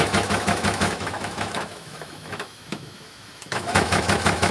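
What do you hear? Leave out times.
Domestic electric sewing machine straight-stitching a folded fabric edge, running in three bursts of fast, even stitching with short pauses between them.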